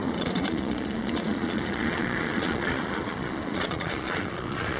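Steady rushing traffic and road noise heard from a moving bicycle, with scattered irregular clicks and rattles.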